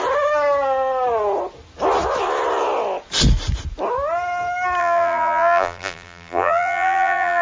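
A grey kitten gives three long, drawn-out meows, the first falling in pitch. Between the first two there is a breathy, noisy cry. A loud thump comes a little past halfway.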